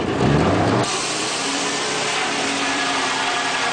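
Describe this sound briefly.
Home-built circular sawmill running, its blade sawing a log on the carriage.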